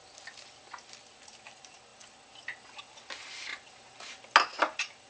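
Metal fork clicking and scraping against a ceramic bowl and plate as creamed spinach is scraped out. A few sharp clatters of crockery and cutlery come a little under four and a half seconds in.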